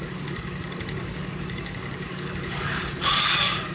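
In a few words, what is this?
breath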